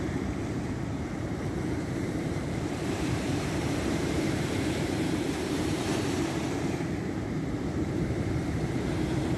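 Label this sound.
sea waves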